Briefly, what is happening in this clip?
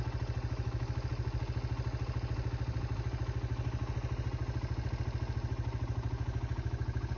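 Motorcycle engine idling steadily with an even, rapid pulse.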